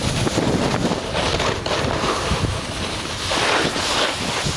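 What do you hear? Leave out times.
Wind buffeting the microphone of a camera carried by a skier going downhill, a steady low rumble, mixed with the hiss of skis sliding and scraping over snow that swells a few times.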